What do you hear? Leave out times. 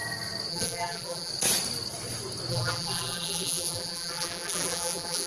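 Dry bamboo leaves and twigs rustling and crackling as undergrowth is cleared by hand.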